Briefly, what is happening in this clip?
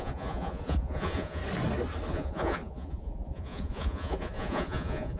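Hands rubbing and scraping against the car's sun visor and headliner trim while fitting a hanging strap's mount, with scattered small clicks and taps.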